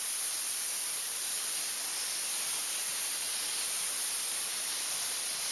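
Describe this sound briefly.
Dry-ice blasting gun blowing a loud, steady hiss of compressed air and dry-ice pellets onto a car engine to clean it, unbroken throughout.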